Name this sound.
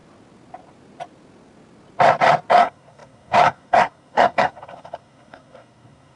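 fabric rustling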